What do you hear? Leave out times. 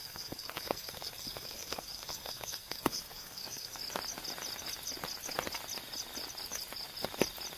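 An insect trilling steadily in rapid high-pitched pulses, over a haze of rain with scattered drips and taps.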